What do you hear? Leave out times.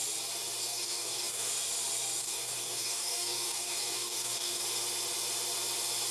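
Grizzly G0602 metal lathe under CNC control taking a heavy cut in aluminium stock: the spindle and motor run with a steady hum and cutting noise as the tool turns a fillet. It is a "monster cut" that throws thick chips, because too much of the fillet program's shallow opening passes was deleted and the first pass cuts too deep.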